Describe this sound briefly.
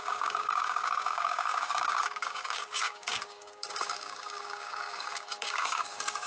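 Hand sanding of a painted sheet-steel tool box with 240-grit sandpaper.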